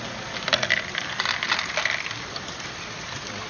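Small plastic balls clattering and clicking through LEGO ball-run modules, with a dense run of quick clicks from about half a second in that lasts over a second, over a steady background hum.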